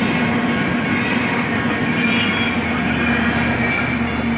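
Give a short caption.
Empty intermodal well cars of a BNSF freight train rolling past, their wheels running on the rails in a steady clatter.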